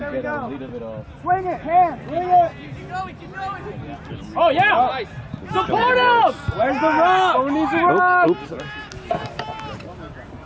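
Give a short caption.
Several voices calling and shouting across an open playing field, coming on and off for most of the stretch.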